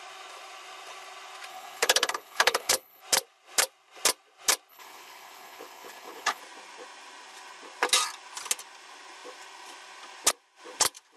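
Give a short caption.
Pneumatic brad nailer firing brads into pallet-wood railing: a string of sharp shots at irregular spacing.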